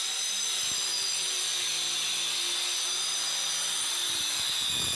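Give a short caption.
Handheld electric saw cutting along a plywood sheet.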